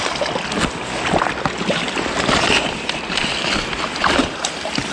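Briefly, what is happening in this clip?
Shallow creek water splashing and sloshing as a landing net is worked through it at the bank, in irregular splashes with a few louder ones.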